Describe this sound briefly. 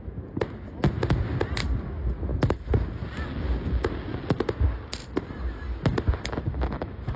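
Aerial fireworks display.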